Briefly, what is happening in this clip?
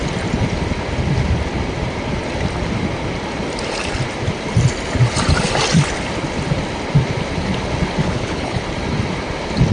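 Wide mountain river running fast over stones at its bank: a steady rush of water, broken by frequent short low thumps.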